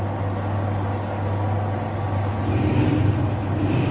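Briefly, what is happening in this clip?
Electric bakery dough mixer running steadily with a low motor hum as its arm kneads sangak dough in the bowl.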